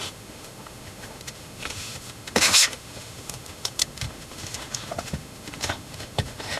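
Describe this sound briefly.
Thin aluminium drink can, blackened from cooking in the fire, being torn and peeled open by hand.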